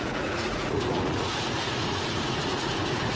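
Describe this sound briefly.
Continuous almond roaster running: a steady, loud mechanical rattle and rumble from its conveyor and fans.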